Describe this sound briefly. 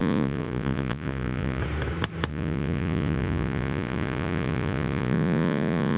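Nissan Skyline R34 GT-R's tuned RB26DETT twin-turbo straight-six, with a 3-inch exhaust, accelerating hard. The revs climb in three pulls, each cut off by a sudden drop at the shift. After the third, the engine settles to a steadier note that slowly falls as the car slows.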